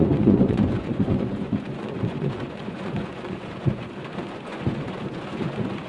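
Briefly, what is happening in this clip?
Steady rain falling during a thunderstorm.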